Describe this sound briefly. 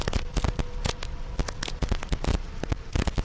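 Heavy rain pelting a vehicle's windshield and roof, heard from inside as a dense, steady crackle of countless drops.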